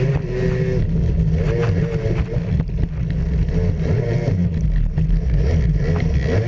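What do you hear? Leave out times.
Racing jet ski engine at high revs, its pitch rising and falling again and again as the throttle is worked, with the hiss of water spray and wind rushing over the bow-mounted microphone.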